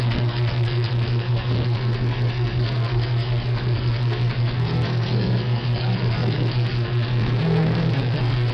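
A motor or machine running steadily: a loud low hum that pulses about five times a second.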